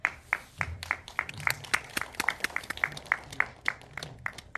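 Small audience applauding: scattered, distinct hand claps, several a second.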